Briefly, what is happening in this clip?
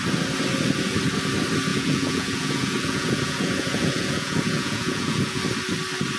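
Small DC motor spinning a red plastic fan propeller at speed, whirring with a steady rush of air.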